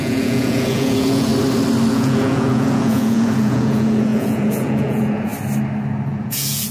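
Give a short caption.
Compressed air hissing from an air hose at a motorcycle's rear tyre.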